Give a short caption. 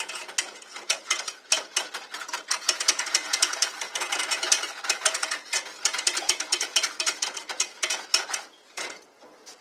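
A wire whisk beating a milk-and-flour mixture for a cream sauce.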